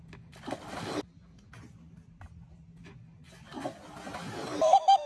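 Water splashing and slapping as a golden retriever snaps at the pool's surface, in two short bursts about half a second in and about three and a half seconds in. Near the end comes a brief run of high, pulsing voice-like sounds.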